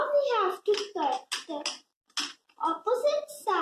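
A young girl talking in short phrases, her words not made out.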